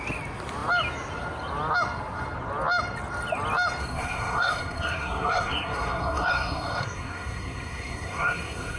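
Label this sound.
goose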